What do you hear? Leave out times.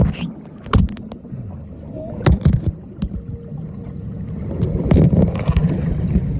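Water heard through a phone microphone sealed in a waterproof case held underwater: a muffled, low, rumbling wash that swells and fades, with scattered sharp knocks and clicks as the case is moved about.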